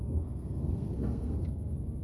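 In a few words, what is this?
thunder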